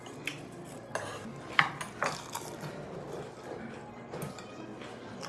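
Cutlery and dishes clinking during a meal: a scatter of short, sharp clinks, the loudest a little under two seconds in.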